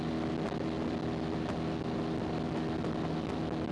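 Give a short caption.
Motor of a flat-bottomed aluminium boat running steadily under way, with wind buffeting the microphone.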